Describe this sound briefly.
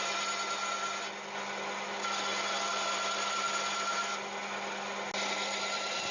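Bandsaw running with a steady motor hum while its blade rips lengthwise through pine boards; the cutting noise swells and eases as the wood is fed, with a few brief lulls between cuts.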